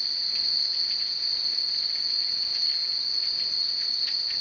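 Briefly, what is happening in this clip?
Steady, high-pitched insect chorus at night.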